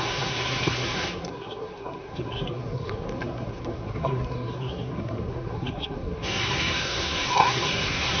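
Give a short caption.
A brood of Muscovy ducklings peeping: many short, high peeps scattered throughout.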